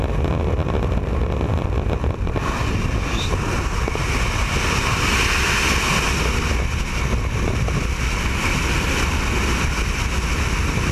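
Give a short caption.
Steady, loud rush of wind and aircraft engine noise at an open jump-plane door, heavy in the low end.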